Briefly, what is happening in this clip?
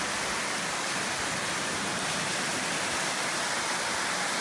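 Small ocean surf breaking close by and washing up a sandy shore, heard as a steady hiss of water.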